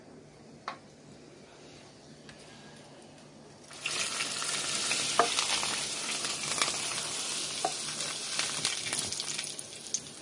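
Hot achiote (annatto) oil poured through a small strainer onto grated green-banana masa, sizzling with many small crackles as it hits. The sizzle starts suddenly about three and a half seconds in and eases off near the end.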